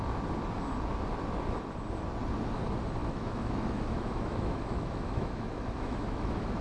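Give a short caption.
Yamaha Fazer 250 single-cylinder engine running steadily at highway cruising speed, under a loud, unbroken rush of wind and road noise on the rider's camera microphone.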